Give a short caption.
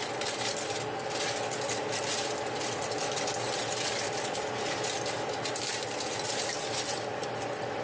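Aluminium foil crinkling and crackling continuously as it is pressed and crimped over a plastic bowl, over a steady mechanical hum.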